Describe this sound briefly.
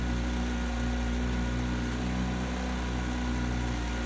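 Mercury KF5 Super 5 two-cylinder two-stroke outboard running steadily at low speed on its first start after years of sitting, with no sign of it pumping cooling water, which the owner takes to mean it needs a water pump.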